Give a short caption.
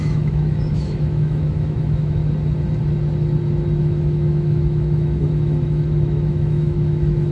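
Airliner cabin noise: a steady engine drone with a low, even hum over a rumble, unchanging throughout.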